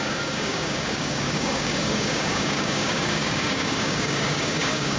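CNC router spindle running, its long end mill cutting a styrofoam block: a steady whirring noise with a faint low hum.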